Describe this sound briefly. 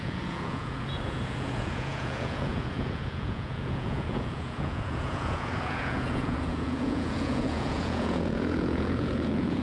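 Motorcycle engine running steadily at riding speed.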